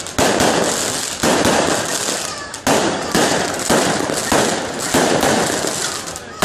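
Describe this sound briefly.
Aerial fireworks display by Pirotecnica Fucito.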